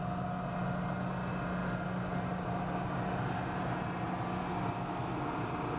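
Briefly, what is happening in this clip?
Vintage streamlined passenger cars rolling slowly past on the rails, the wheels rumbling over the track with a steady high squeal.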